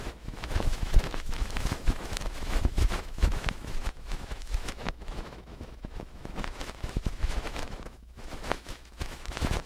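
A cotton swab rubs and scrapes against the silicone ear of a 3Dio binaural microphone, heard as dense, close crackling. It eases off briefly about five and a half seconds in and again near the end.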